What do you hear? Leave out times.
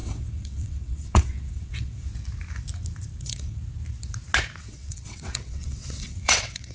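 A hammer striking a lump of white stone, breaking it into pieces.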